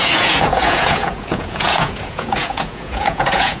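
Sliding paper trimmer cutting a sheet of printed cardstock: the cutter head scrapes down its rail through the card, followed by a few sharper scrapes and paper rustling as the sheet is handled.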